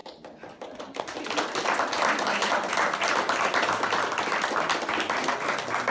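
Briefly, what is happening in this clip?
Audience applauding.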